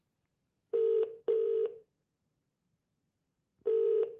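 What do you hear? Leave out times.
Ringback tone from a desk phone's loudspeaker while the dialled line rings.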